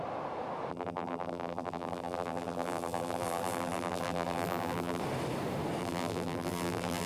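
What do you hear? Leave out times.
Long container freight trains passing at speed: a steady, loud rumble of wagons with the wheels clacking repeatedly over the rail joints.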